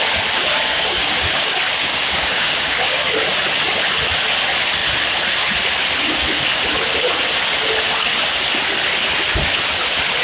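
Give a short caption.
Dandelion-style sphere fountain spraying water, a steady splashing rush as the spray falls into its basin.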